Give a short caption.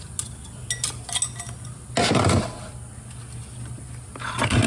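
Steel clutch parts of an automatic transmission clinking and clattering as they are handled and set down.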